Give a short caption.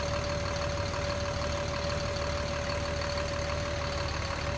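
Forklift engine idling steadily, its belt spinning the new alternator and the other pulleys, with a steady whine held over the idle.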